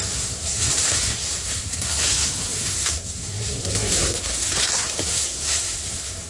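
Leaves and plant stems rustling and crackling as someone works among them by hand, with many short, sharp crackles and snaps scattered through.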